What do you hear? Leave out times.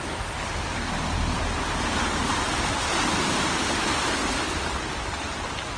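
Small waves washing onto a pebble shore.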